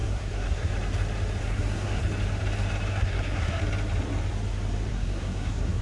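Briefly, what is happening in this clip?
A steady low hum.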